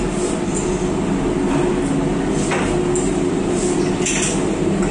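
A few light clicks and knocks of cutlery on a plate during a meal, over a steady low room hum.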